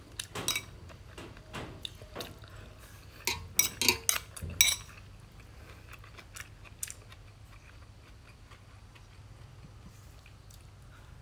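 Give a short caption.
Metal spoon and chopsticks clinking against a small glass bowl during eating.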